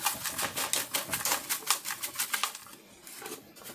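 Dry mealworm bedding and grain substrate pouring out of a plastic 3D-printed bin into a mesh sifter: a faint, dense patter of small ticks that thins out after about three seconds.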